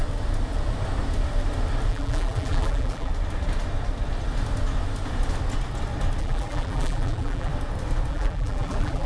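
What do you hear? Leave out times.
Storm wind buffeting the microphone as a loud, steady low rumble, over the rushing wash of heavy seas breaking around a bulk carrier's bow.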